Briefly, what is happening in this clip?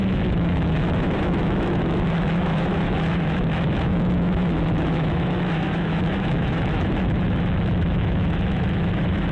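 Gaui 330XS quadcopter's electric motors and propellers buzzing in flight, heard close up through the onboard camera.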